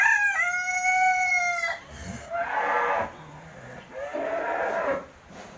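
A rooster crows once, a long call of about two seconds, choppy at first and then held steady before dropping off. Two shorter, rougher animal calls follow a second or two apart.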